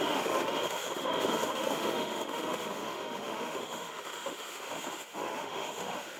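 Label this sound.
fire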